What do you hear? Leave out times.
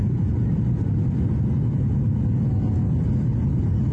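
Airliner cabin noise from a window seat on final approach: the steady low rumble of the jet engines and airflow, with a faint steady hum above it.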